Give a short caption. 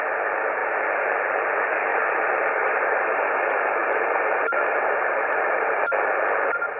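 Single-sideband transceiver on the 11-metre band in receive, giving out steady static hiss with no station answering, as heard while listening for replies after a CQ call.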